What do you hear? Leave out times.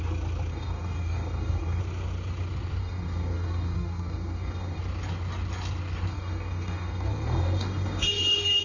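Diesel engines of a JCB 3DX backhoe loader and a Sonalika DI 734 tractor running at a steady low hum while the tractor and trolley pull up to the backhoe.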